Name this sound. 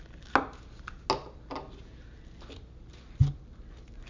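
slime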